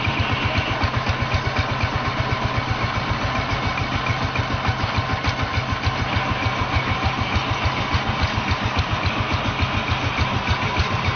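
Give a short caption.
Single-cylinder diesel engine of a two-wheel power tiller running steadily, with an even, rapid chugging beat.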